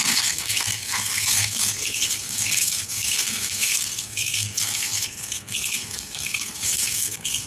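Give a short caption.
Dry grass being crumpled and twisted by hand into a tinder bundle.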